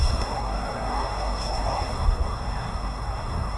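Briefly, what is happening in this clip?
Golf iron striking a ball off turf.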